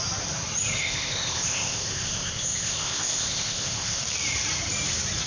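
Outdoor tree-canopy ambience: a steady high buzz runs throughout, with a series of short calls that slide down in pitch and repeat every half second to a second, over a low, even rumble.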